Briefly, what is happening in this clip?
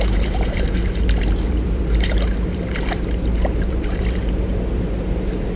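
Small splashes and trickling water as hands work in the shallows at the bank, over a steady low rumble of wind on the microphone.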